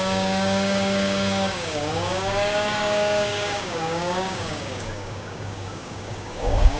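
A small engine running steadily, chainsaw-like, its pitch dipping and recovering about every two seconds, with a low thump near the end.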